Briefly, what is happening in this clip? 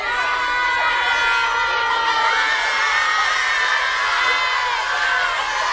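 A large group of schoolchildren shouting and cheering together, many high voices at once and loud throughout.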